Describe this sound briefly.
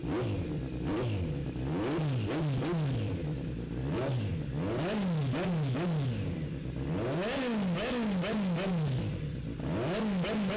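Kawasaki Z900 inline-four engine breathing through a de-catted JP Racing slip-on exhaust, revved in a quick series of about a dozen throttle blips.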